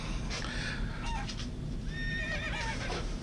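A horse whinnying faintly, with a wavering high call from about one and a half seconds in.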